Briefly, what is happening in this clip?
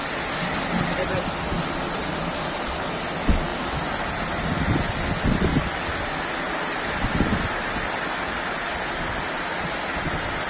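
Heavy rain pouring steadily on roofs and street, with a few short low rumbles of thunder.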